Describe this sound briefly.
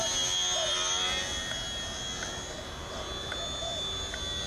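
Small electric RC airplane (HobbyZone Sport Cub S) in flight: its motor and propeller give a steady high whine.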